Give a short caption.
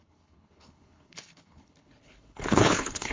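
Hands squishing, stretching and pressing slime, with rapid sticky crackling clicks and pops as air pockets burst, in several stretches with short louder squelches.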